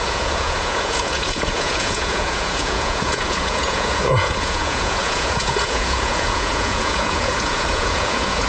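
Small rocky trout stream running over stones and a little cascade: a steady rushing and gurgling of water.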